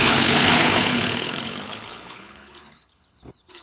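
A group of small motor scooters driving off together, their engines loudest at first and then fading away over about three seconds as they recede.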